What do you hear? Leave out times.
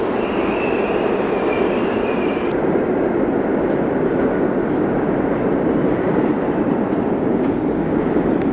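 Subway train running past the platform: a loud, steady rumble of steel wheels on rail.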